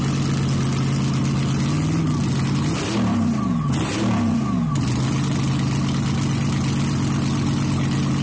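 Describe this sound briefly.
Supercharged 283-cubic-inch small-block Chevy in an AA altered drag car, running on pump gas, idling loudly and steadily.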